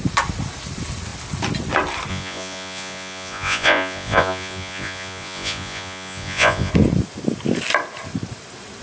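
A large kitchen knife cutting a green bell pepper on a wooden chopping board, with about six scattered sharp knocks of the blade hitting the board. Near the start, sliced mushrooms are swept by hand off the board into a metal tray with a soft scraping.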